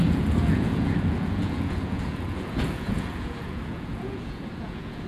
Rue Royale, Bruxelles, Belgique - Tram 93 binaural
Old model tram, lot of vibrating sounds.
Tech Note : SP-TFB-2 binaural microphones → Sony PCM-M10, listen with headphones.